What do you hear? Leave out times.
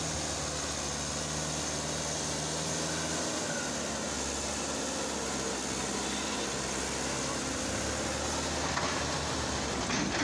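Mahindra diesel tractor engine running steadily while working hard to pull a heavily loaded soil trolley, enough to lift its front wheels.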